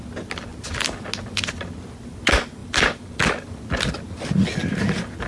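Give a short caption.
Cardboard packaging being worked open: scattered light clicks and rustles.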